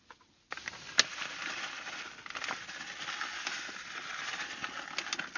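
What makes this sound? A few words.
plastic bag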